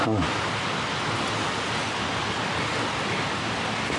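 A brief spoken "huh?" at the start, then a steady, faint, even hiss of outdoor background noise with no distinct events.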